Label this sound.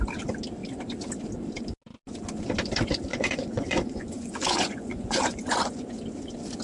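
pouring liquid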